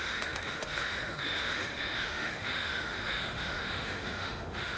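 A group of American crows cawing over and over, harsh calls overlapping with hardly a pause. These are alarm calls given on finding a dead crow, the kind that draws more crows in.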